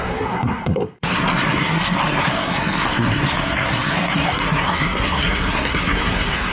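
Steady outdoor background rush, with three sharp knocks about half a second in, then a brief dropout, after which the rush resumes slightly louder.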